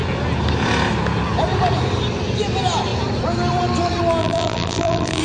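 Bomber-class stock cars running on a short oval track, a low steady engine sound, under the chatter of a grandstand crowd.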